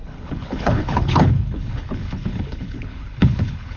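Water slapping and splashing against the hull of a small sailboat under way, over a steady rumble of wind on the microphone. The loudest splash comes about one and a half seconds in, with another just before the end.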